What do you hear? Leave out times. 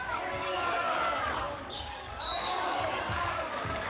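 A basketball bouncing on a hardwood gym floor, with the overlapping voices of players and spectators echoing in the large gym.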